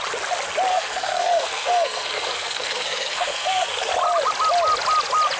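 Mountain stream rushing over rocks as a steady wash of water, with birds calling over it. A group of three low calls comes twice, a high trill sounds in the middle, and a run of short, higher notes begins about two-thirds of the way through.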